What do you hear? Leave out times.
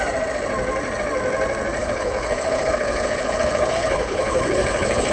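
Traxxas TRX-4 RC crawler on Deep-Terrain Traxx track units crawling, its small electric motor and geared drivetrain whining steadily along with the clatter of the tracks, growing louder as it comes closer.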